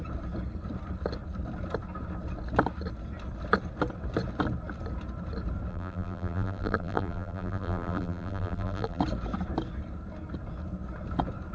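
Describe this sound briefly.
1989 Ford Bronco XLT driving on a dirt track, heard from inside the cab: a steady engine drone with tyre and road noise.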